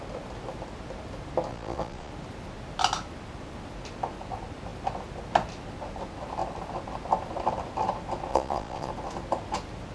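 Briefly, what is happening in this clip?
A screwdriver backing out the screws of a Behringer Ultragain Pro MIC2200's metal cover: stretches of fine scratchy ticking as the screws turn, with a few sharp metallic clicks.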